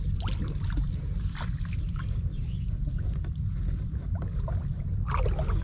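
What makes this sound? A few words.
water splashing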